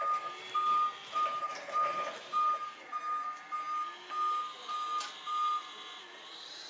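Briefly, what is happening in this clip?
Bendi B312 electric articulated forklift.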